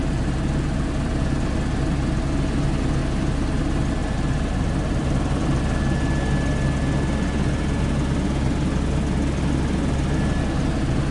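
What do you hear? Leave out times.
Helicopter in flight heard from inside the cabin: steady drone of the rotor and engine with a thin, steady high whine.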